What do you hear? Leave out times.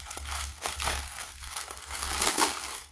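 Packaging crinkling and rustling as a parcel is unwrapped by hand. After a quieter stretch of small handling clicks.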